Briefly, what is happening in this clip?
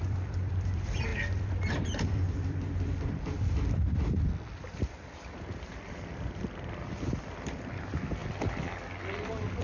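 A large motor yacht's diesel engines running at idle, a steady low hum, with indistinct voices in the background.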